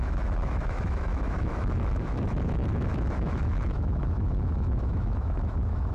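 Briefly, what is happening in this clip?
Wind buffeting the microphone with road rumble from a moving vehicle: a loud, steady, low rush.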